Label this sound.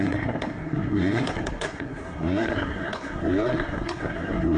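car engine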